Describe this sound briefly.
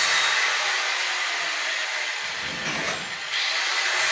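Angle grinder grinding rust off steel pipe, a steady high-pitched abrasive whine.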